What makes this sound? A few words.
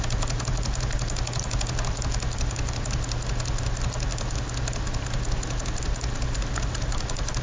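computer keyboard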